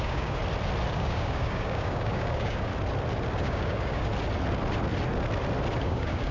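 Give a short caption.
Twin Mercury 225 outboards running at speed on a small boat under way through choppy sea, with wind rushing over the microphone: a loud, steady, unbroken rush.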